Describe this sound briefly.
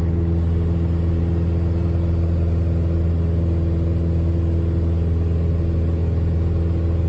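Single-engine light aircraft's piston engine and propeller running steadily at climb power, heard loud inside the cockpit as a low, even drone.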